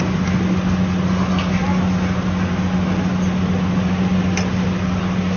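Street-food stall ambience: a steady low machine hum over background noise and a murmur of voices, with a sharp clink about four and a half seconds in.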